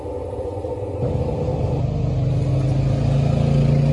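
A motor vehicle's engine running, its low hum rising slowly in pitch and getting louder from about a second in.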